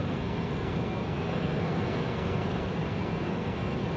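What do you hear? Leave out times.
Helicopter in flight heard from inside the cabin: engine and rotor noise running steady and loud, with faint high steady whines on top.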